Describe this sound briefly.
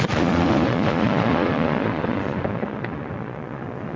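Aerial firework shells bursting.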